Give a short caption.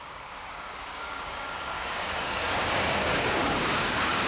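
A train passing at speed on the High Speed 1 line.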